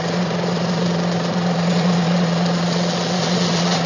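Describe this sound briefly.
Homemade leaf vacuum running steadily: a small engine's constant drone under the rushing hiss of air and leaves drawn up a wide flexible hose.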